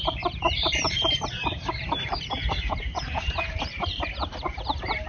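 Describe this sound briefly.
Chickens clucking in fast runs of short low notes, with chicks peeping high and thin over them throughout.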